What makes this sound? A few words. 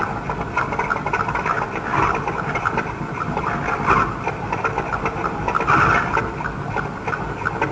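moped engine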